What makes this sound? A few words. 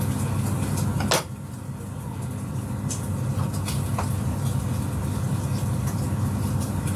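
kitchen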